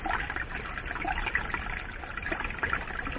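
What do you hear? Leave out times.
Small brook trickling and splashing over stones: a faint, steady babble with many small irregular splashes.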